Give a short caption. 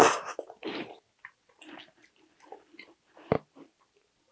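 Close-miked eating of saucy jjajang ramen.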